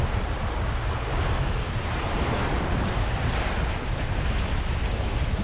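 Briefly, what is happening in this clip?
Strong wind buffeting the microphone: a loud, steady rush with a deep rumble underneath.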